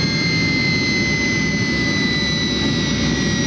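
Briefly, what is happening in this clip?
Tupolev Tu-154M's rear-mounted Soloviev D-30KU turbofans heard inside the cabin in climb: a steady jet rumble with a high, steady whine.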